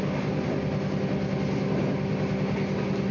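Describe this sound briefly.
KRD diesel railcar under way, heard from inside the carriage: the diesel engine drones steadily with a few held tones, over the noise of the wheels rolling on the track.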